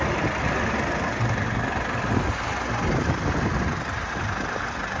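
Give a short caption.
Jeep engine running as the vehicle jolts along a rough, rocky dirt track.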